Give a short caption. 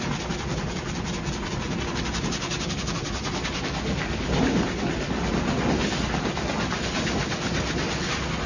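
Both hands scrubbing a thick shampoo lather into a head of hair: a fast, even, wet scratching of fingers through foam.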